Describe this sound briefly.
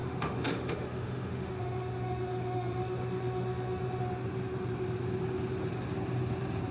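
Komatsu PC200 hydraulic excavator running steadily under load while digging and dumping soil, with a higher whine that comes and goes as the hydraulics work.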